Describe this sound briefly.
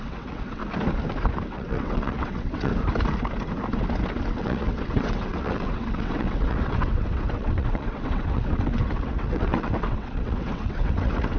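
Riding noise from a mountain bike on a rocky gravel trail: wind buffeting the camera's microphone over the rumble and rattle of tyres on loose stones.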